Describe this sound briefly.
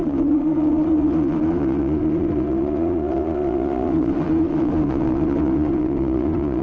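Suzuki Bandit 600's inline-four engine pulling hard on track, the revs rising and falling through the corners.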